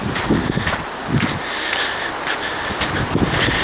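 Steady outdoor hiss with a few soft low thumps, typical of footsteps and camera handling while walking on a sandy track.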